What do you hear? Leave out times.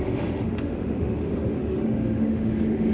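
Cabin noise of an Airbus A320-family airliner taxiing: its jet engines hum steadily at low power with a couple of held tones, and faint clicks come now and then.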